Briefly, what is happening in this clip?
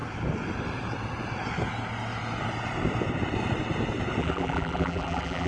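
Case IH Puma 165 tractor's six-cylinder diesel running steadily as it pulls a seedbed cultivator across the field, growing louder as it approaches. Over it runs a steady high whine from a drone's propellers that wavers in pitch.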